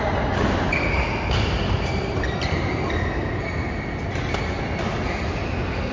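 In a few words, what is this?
badminton rally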